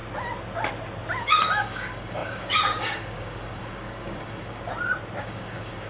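Rottweiler puppy whimpering and yelping in short high-pitched cries, the two loudest about a second and a half and three seconds in, with a last one near five seconds.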